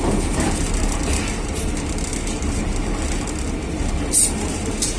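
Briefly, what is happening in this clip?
Steady running noise of a passenger train at speed, heard from inside a carriage at the window: wheels rumbling on the rails with rushing air.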